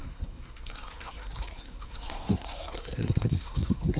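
Water splashing and dripping as a large smallmouth bass is lifted out of the river by hand, water running off the fish and arms. The drips and splashes come thicker and louder in the second half.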